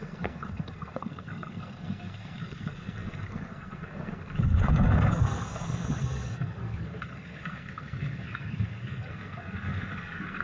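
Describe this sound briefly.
Scuba diver's regulator breathing heard underwater.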